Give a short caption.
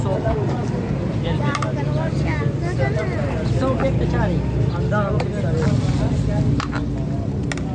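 Busy roadside ambience: several men talking around the stall over a steady low traffic rumble.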